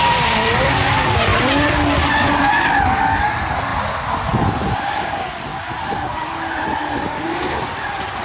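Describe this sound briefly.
Three drift cars sliding in a close tandem run, their engines revving up and down over screeching tyres.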